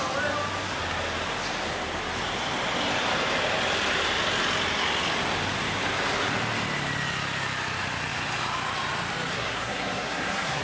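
City street traffic: car and van engines running as they pass at low speed, over a steady wash of road noise, with a low engine hum that shifts in pitch partway through.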